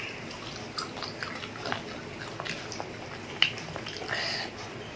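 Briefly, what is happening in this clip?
A child chewing a mouthful of fried chicken lollipop.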